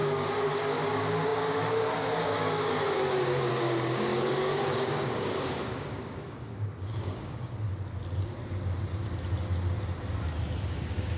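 1970s Ford pickup's engine running at high revs under full load, dragging a truck-pulling sled, its pitch sagging and recovering as the sled bogs it down. About halfway through the driver lets off, and the engine drops to a lower, quieter rumble at idle as the pull ends.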